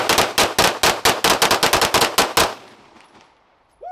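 Rapid string of shots from a 9mm Glock 19X pistol fitted with a GFLEX binary trigger, which fires on both the pull and the release, at about six shots a second. The firing stops a little under three seconds in and the echo dies away. A short pitched call that rises and falls starts just before the end.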